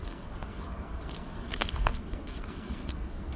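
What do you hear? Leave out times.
Aerosol spray-paint can hissing in bursts as lines of paint go onto a brick wall.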